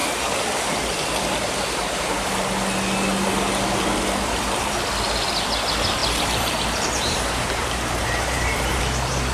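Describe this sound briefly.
Outdoor park ambience: a steady rushing hiss with songbirds chirping now and then, and a low hum in the background that comes and goes.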